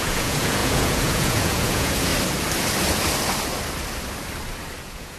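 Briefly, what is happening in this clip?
Sea waves washing in.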